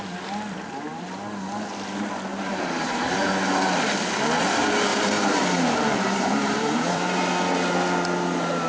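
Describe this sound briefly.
Yamaha Wave Blaster personal watercraft's two-stroke engine revving up and down again and again as it is thrown through tricks, with the hiss of water spray.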